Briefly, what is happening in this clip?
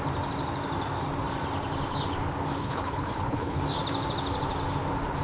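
Outdoor ambience: a steady low hum, with short bird chirps several times.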